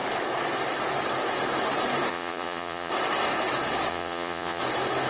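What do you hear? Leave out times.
Steady wash of ocean surf breaking on a beach, swelling and easing only gently.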